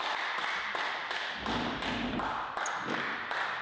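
Small crowd of spectators clapping steadily, a dense patter of many hands after the point that closes the game.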